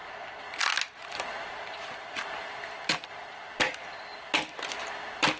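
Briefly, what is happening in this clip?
Axe blade chopping repeatedly into the side of a dead, dry ash log, scoring a row of notches before hewing.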